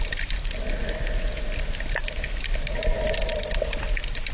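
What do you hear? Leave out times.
Underwater sound from a camera submerged over a coral reef: a steady low rumble with many scattered sharp clicks and crackles throughout.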